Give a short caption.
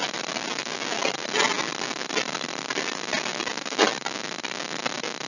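Compact trim router running and cutting a mortise in wood: a continuous noisy running sound with fine crackling as the bit chips out the wood.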